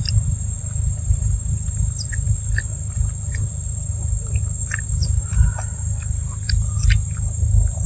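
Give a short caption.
Macaques chewing and munching ripe papaya, with many small wet clicks and smacks scattered through, over a steady low rumble and a constant high insect-like drone.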